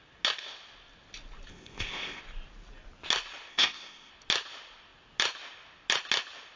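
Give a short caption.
Glock 9mm pistol shots in quick pairs.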